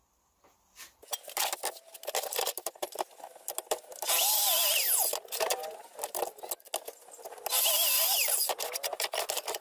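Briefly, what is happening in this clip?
A plunge saw on a guide rail cutting plywood in four short runs, with knocks and clatter between cuts as the rail and saw are repositioned.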